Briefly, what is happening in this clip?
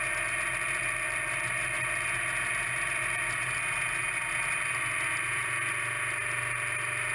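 Top Alcohol Dragster's engine idling steadily, heard close up from a camera mounted on the car.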